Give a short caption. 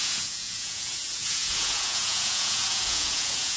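Spray-foam insulation gun hissing as it jets polyurethane foam onto a wall, a steady hiss that surges louder at moments.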